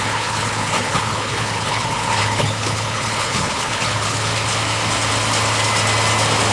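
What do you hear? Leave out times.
New Holland T7060 tractor's six-cylinder diesel running steadily under load, pulling a New Holland D1210 large square baler that is baling straw.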